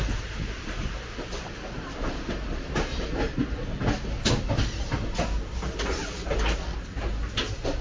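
Indian Railways sleeper class coach running, heard from inside: a steady low rumble with irregular knocks and rattles of the wheels on the track, busiest from about the middle on.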